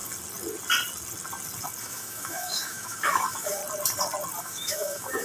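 Pot of instant noodle soup boiling on an induction cooker: faint, steady bubbling with scattered small pops.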